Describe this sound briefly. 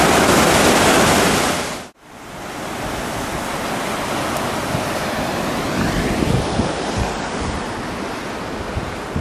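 Sea surf washing over coastal rocks, with wind gusting on the microphone.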